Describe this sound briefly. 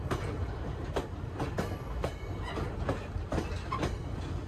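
Excursion train's passenger car rolling along the track, heard from aboard.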